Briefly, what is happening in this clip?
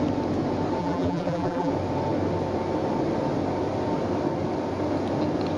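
Passenger boat's engine running steadily underway, an even loud drone with a steady hum, heard inside the cabin.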